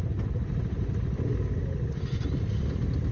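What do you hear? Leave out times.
Motorcycle engines idling close by, a steady low rumble.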